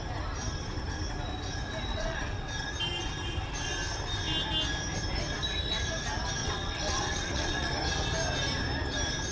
Bangalore, BVK Lyengar Rd, near a temple
India, Karnataka, Bangalore, street, temple
Karnataka, India, 14 November 2009